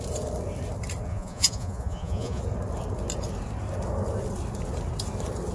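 A few sharp clicks, the loudest about one and a half seconds in, as metal tongs knock against a tripod grill's wire grate while turning tomatoes and jalapeños over charcoal, above a steady low rumble.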